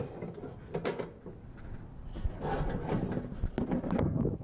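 A stainless stock pot knocking and scraping against the metal slow-cook holder of a Coleman propane cooker as it is pushed in. There are several sharp clunks with rattling between them. The pot won't sit down because the holder's clips are still pushed in.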